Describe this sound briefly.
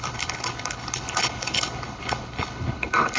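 A trading card pack's foil wrapper being torn open and crinkled in several rustling bursts.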